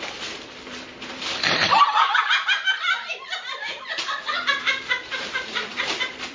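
Wrapping paper rustling as it is torn open, then from about two seconds in a woman laughing hard in a quick run of short bursts.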